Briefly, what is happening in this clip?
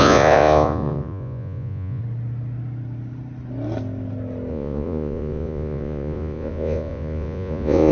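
Supercharged V8 of a 2023 Dodge Challenger Hellcat with an MBRP race exhaust, accelerating hard past with loud, rising revs.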